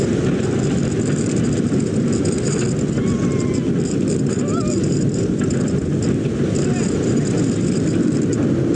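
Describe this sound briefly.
Steady loud roar of wind and the train's wheels on the steel track, heard from on board a moving roller coaster. A few brief faint rider voices rise above it.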